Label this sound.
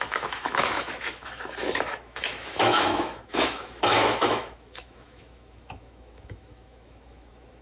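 sticker sheet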